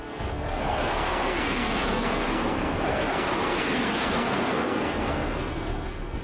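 Loud rushing roar that swells in about half a second in, with two falling whistles sweeping down in pitch, one after the other.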